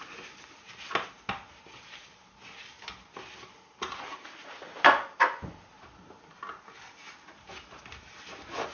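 Scattered small clicks and knocks from a screwdriver and gloved hands handling the plastic pressure relief valve and housing of an electric shower, the loudest about five seconds in.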